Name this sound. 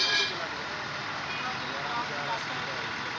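vehicle horn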